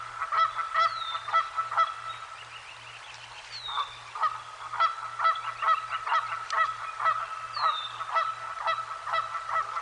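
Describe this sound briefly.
A flock of geese honking in long rapid runs, with short pauses between the runs.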